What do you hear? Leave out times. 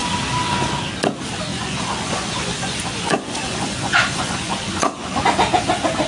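Large kitchen knife chopping through deep-fried crispy pork belly onto a wooden cutting board: six sharp chops at uneven intervals.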